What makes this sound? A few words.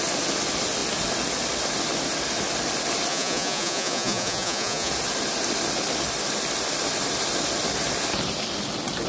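frying food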